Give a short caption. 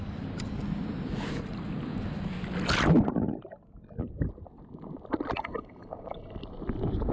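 Swimming-pool water splashing and sloshing around a camera dipped into it. A steady hiss comes first.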